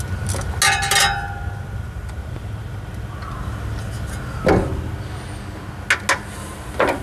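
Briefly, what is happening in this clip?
Ratchet clicking in runs of quick, even ticks as the 13 mm thermostat housing bolts on a Jeep 4.0 inline-six are backed out.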